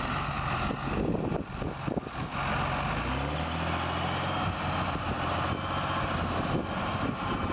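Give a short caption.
John Deere 8120 tractor's six-cylinder diesel engine running steadily as the tractor drives around.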